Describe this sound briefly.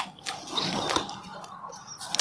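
Biting into and chewing a slice of brown bread spread with strawberry jam.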